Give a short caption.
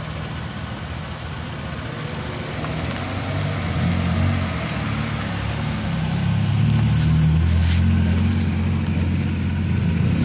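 Car engines running as cars pull out one after another and drive off.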